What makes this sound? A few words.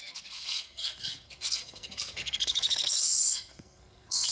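parrot chicks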